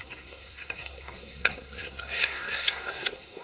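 Close-miked eating sounds: fingers mixing rice and dal in a steel plate, with wet squishes and small clicks of fingers against the metal, alongside chewing.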